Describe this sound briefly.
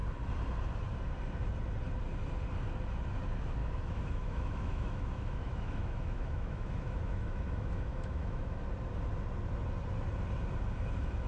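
Semi-truck's diesel engine running at a steady speed under road and tyre noise: a constant low rumble with an unchanging hum, as at highway cruising.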